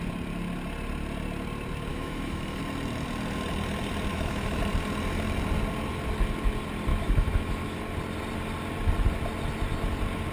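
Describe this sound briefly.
Racing kart engine running at steady, moderate revs, recorded from an onboard camera on the kart.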